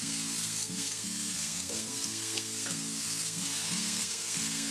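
Chopped onions sizzling in hot oil in a pan, stirred with a wooden spatula: a steady frying hiss.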